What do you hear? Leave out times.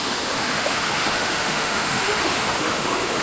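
Mountain stream rushing steadily through a rocky, debris-choked valley, with no speech.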